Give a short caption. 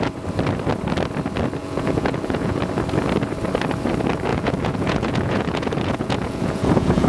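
Small boat's outboard motor running steadily, with wind buffeting the microphone and water rushing past the hull.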